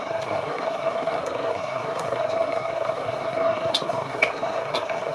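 Soft eating sounds of hands mixing rice on steel plates, with a few light clicks near the end, over a steady hum.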